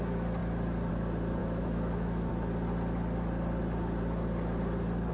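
Engine of a small tracked robotic ground vehicle running steadily as it drives along a dirt track: an even low hum with no change in pitch.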